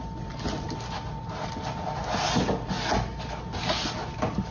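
Knife blade scraping and slicing through packing tape and cardboard on a shipping box, with a few scratchy strokes about two to three seconds in.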